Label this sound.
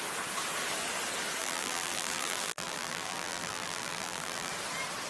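waterfall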